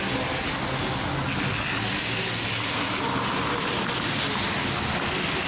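Cars driving past on a rain-wet road, their tyres hissing on the wet surface; the hiss grows louder about one and a half seconds in.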